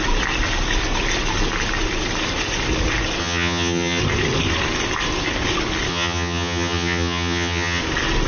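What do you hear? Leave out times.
Several small jets of a ground-level plaza fountain spouting from floor nozzles and splashing onto wet paving: a steady rush and patter of falling water.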